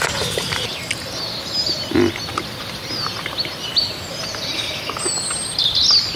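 Small birds singing, with short high chirps and twittering calls throughout. Right at the start there are a few sharp crinkles from a freeze-dried meal pouch being torn open.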